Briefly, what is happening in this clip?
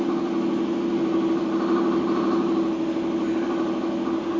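Electric potter's wheel motor running with a steady hum while a tall clay form is worked on the spinning wheel head.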